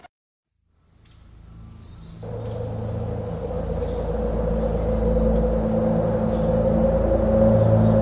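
Ambient soundtrack fading in after a moment of silence: a steady, high, cricket-like tone over a low drone that slowly swells louder.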